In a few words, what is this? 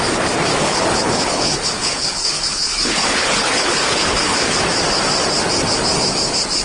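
waves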